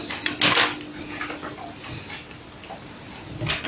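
Thin speaker wires being handled on a wooden desk: two sharp clicks about half a second in, light rustling, and another click near the end.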